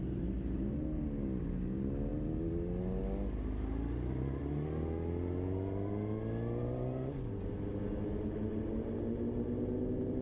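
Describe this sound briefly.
Suzuki GSX-R inline-four sportbike engine heard from the rider's seat under wind rush. The engine note sinks as the bike slows.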